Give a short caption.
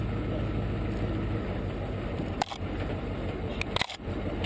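A 1993 Ford F-250's 7.3-litre IDI V8 diesel running under steady load at low speed, heard from the front fender along with tyre and wind noise.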